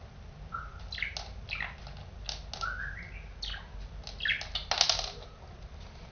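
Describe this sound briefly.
Budgerigar giving short chirps throughout, mixed with the light clicks and knocks of the small plastic cap it noses along the hard floor.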